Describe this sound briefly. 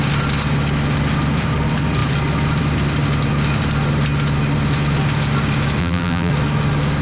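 Tractor engine running steadily under load while its mulcher shreds dense, woody blackberry brambles.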